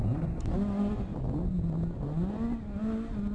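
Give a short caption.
Ford Escort rally car's engine revving hard along the stage.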